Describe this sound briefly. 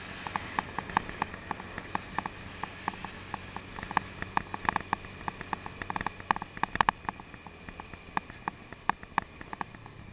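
Scooter ride heard through a GoPro: a faint steady engine hum under a constant, irregular clatter of clicks and knocks from the camera and mount rattling over the concrete road.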